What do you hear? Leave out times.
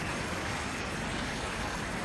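Floodwater rushing, a steady noise of fast-flowing water.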